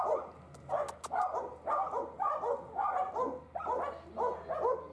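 A dog barking steadily, about two barks a second, with a couple of sharp clicks just over a second in.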